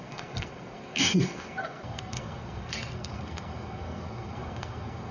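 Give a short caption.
Scattered sharp clicks and taps as a capuchin monkey handles and mouths a small hard red object.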